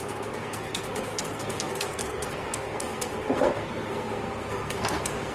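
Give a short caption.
Granular bonsai soil crackling and rustling as hands scoop it from a plastic tub and press it in around the trees' root balls in a bonsai tray.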